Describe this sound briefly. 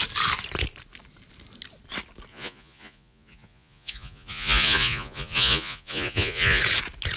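A person biting into and chewing watermelon.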